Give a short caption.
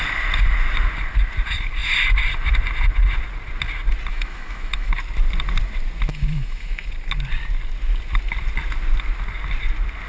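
Wind buffeting the microphone and tyres crunching over a gravel trail as a mountain bike descends at speed.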